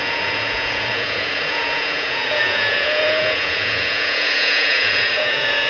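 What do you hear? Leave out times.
Hydraulics of an RC scale Liebherr 926 crawler excavator working as the arm and bucket dig: a steady mechanical whir with brief whining tones that come and go, over steady background noise.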